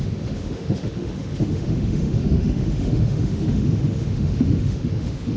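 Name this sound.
thunderstorm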